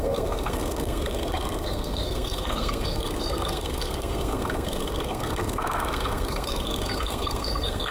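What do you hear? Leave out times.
Rural outdoor ambience: a steady low rushing noise with small birds chirping now and then.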